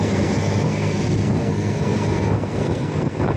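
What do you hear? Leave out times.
Honda motorcycle engine running under way, heard from the rider's seat, its pitch shifting with changes in speed, over steady road and wind noise and passing traffic.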